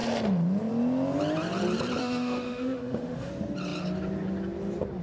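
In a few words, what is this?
race car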